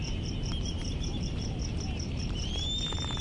United States Minor Outlying Islands - Midway Atoll soundscape ...
Midway Atoll soundscape ... Sand Island ... bird calls ... laysan albatross ... bonin petrels ... white terns ... distant black-footed albatross ... black noddy ... and a cricket ... open lavaliers on mini tripod ... background noise and some windblast ... not quite light as petrels still leaving ...